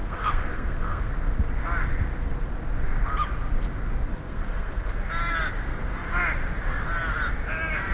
Suburb Ambience, crows and other birds
Suburban ambience with a dozen crows and other birds, at spring morning, distant traffic.
birds, crows, suburb, town